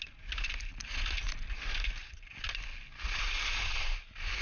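Slalom skis carving turns on groomed snow: edges scraping through each turn, loudest from about three to four seconds in, with sharp knocks between turns and wind rumbling on the chest-mounted microphone.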